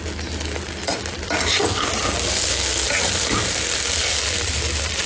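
Metal spoon stirring cooked vegetable rice in a pressure cooker pot, with several short scrapes and taps of the spoon against the pot over a steady sizzle.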